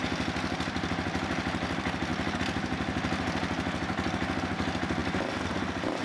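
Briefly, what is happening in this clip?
Dirt bike engine running with the rear wheel spinning on a stand.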